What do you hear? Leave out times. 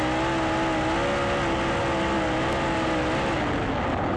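Sprint car's V8 engine heard from on board while racing laps on a dirt oval. It runs at high revs.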